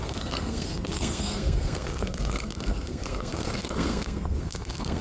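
Clear plastic packaging of a memory foam pillow crinkling and crackling unevenly as a hand presses and handles it.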